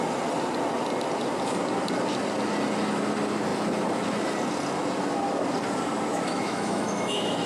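Heavy construction machinery diesel engines running, a steady drone with a low hum, and a few faint ticks of site work over it.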